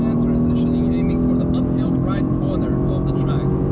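Mercedes-AMG GT R's twin-turbo V8, heard from inside the cabin, running at fairly steady revs as the car is driven around a track.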